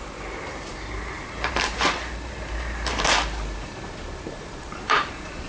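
Small clay teaware knocking on a bamboo tea tray: a few light clicks about one and a half and three seconds in, then the loudest, sharpest knock about five seconds in as a small clay tea cup is set down on the tray, and one more small click just after.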